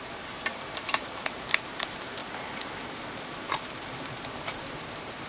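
Golden hamster chewing on a flat-horn hissing cockroach: sharp, irregular crunching clicks, a quick cluster from about a half to two seconds in, then single clicks spread apart.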